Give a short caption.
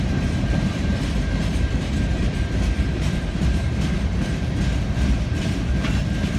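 Freight cars (tank cars, boxcars and gondolas) rolling past, with a steady rumble of steel wheels on the rails and irregular clicking as the wheels cross rail joints. A faint steady high tone runs under it.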